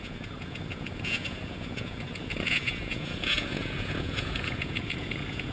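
Dirt bike engines running around a crowd of waiting riders as a steady rumble, with a few sharp clicks and short rustles on the helmet-mounted camera.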